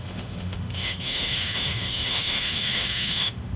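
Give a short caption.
Aerosol can of carburetor cleaner sprayed through its red extension straw into a small engine carburetor to flush out gunk: a short puff.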